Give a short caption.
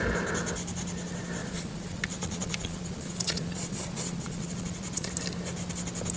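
Colored pencil shading on sketchbook paper: faint, short scratchy strokes, with a steady low hum underneath.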